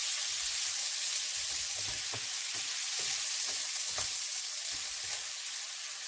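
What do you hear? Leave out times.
Oyster mushrooms and garlic sizzling in margarine in a frying pan while a wooden spatula stirs them, tapping and scraping against the pan.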